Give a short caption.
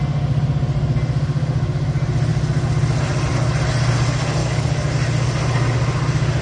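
Diesel train passing at close range.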